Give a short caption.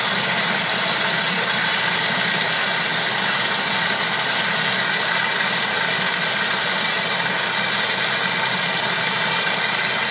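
Water pouring steadily into the tub of a 1986 Kenmore 60 Series direct-drive top-load washer as it fills for a rinse cycle.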